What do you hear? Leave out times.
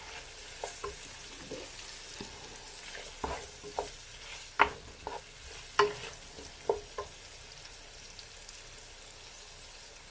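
Sliced onions sizzling faintly in oil in a nonstick pan while a wooden spoon stirs them, knocking sharply against the pan at irregular moments.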